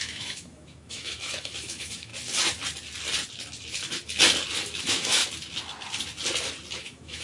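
A kitten chewing and nibbling a piece of baked pastry held to its mouth: irregular crackly crunching and tearing sounds, picking up about a second in.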